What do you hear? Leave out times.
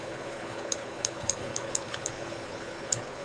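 Scattered clicks of a computer mouse and keyboard, irregular and sometimes several close together.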